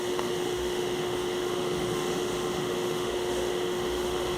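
Steady electrical hum, one constant tone, over a faint even hiss of background noise.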